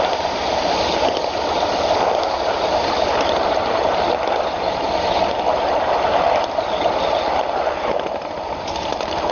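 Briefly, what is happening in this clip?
Ride-on scale live-steam Pacific locomotive and its passenger cars running along the track, a steady rapid mechanical clatter.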